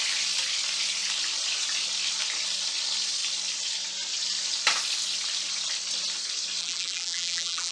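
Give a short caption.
Pork chops frying in shallow oil in a stainless steel pan, with a steady hissing sizzle.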